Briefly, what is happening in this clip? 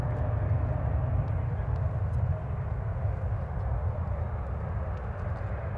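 Twin turbofan engines of a narrowbody jetliner at high thrust on its runway roll.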